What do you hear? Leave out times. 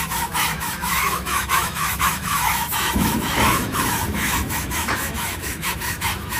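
Hands rubbing and massaging a horse's coat: a steady scratchy rubbing made of many quick, repeated strokes.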